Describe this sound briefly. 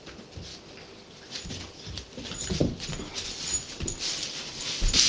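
A beagle puppy and another pet play-wrestling on carpet: irregular scuffling and bumping.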